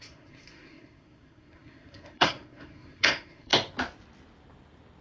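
A few short, sharp clicks and knocks from work on a motorcycle's handlebars and their clamp: one right at the start, then four in quick succession between about two and a half and four seconds in.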